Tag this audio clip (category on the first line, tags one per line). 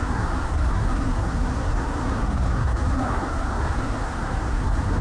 Soundscapes > Nature
nature
phenological-recording
raspberry-pi
soundscape